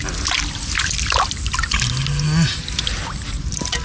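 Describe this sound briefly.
Hands sloshing and splashing in shallow muddy water.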